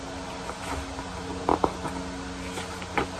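A few soft rustles and taps from handling a paper picture book, with a page being turned near the end, over a faint steady hum.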